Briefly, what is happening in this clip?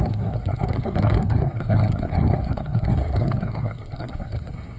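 Mountain bike rolling down a wet, muddy dirt road: a steady rumble of knobby tyres on wet mud that grows louder.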